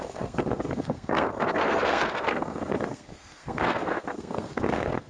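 Strong wind buffeting the microphone in uneven gusts, loud and rushing, with short lulls about three seconds in and again near the end.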